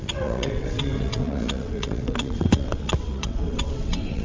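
A car's indicator relay ticking steadily, about three clicks a second, over a low background murmur, with one louder knock a little past the middle.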